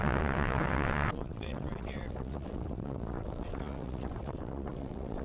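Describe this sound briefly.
A small boat's outboard motor runs steadily under way while wind buffets the microphone and spray and chop rush past the hull.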